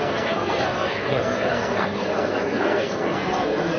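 Crowd chatter: many spectators talking at once in an indoor hall, a steady mass of overlapping voices with no single voice standing out.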